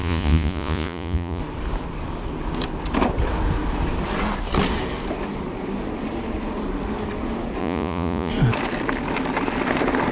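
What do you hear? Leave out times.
Mountain bike rolling down a rough, rocky trail.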